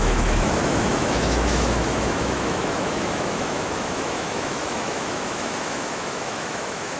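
Ocean surf washing onto a beach: a steady rush of waves that slowly fades away.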